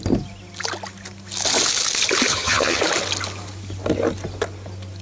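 A hooked peacock bass thrashing at the water's surface, with a loud burst of splashing and sloshing lasting under two seconds, followed by a few smaller splashes.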